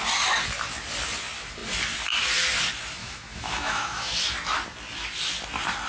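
Whiteboard duster rubbing over a whiteboard in faint, irregular strokes, wiping off marker writing, with one short sharp click about two seconds in.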